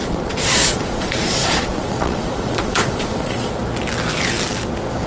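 A few short rustles of nylon fabric and a white tape strip being handled and peeled up, with one sharp click about two and a half seconds in.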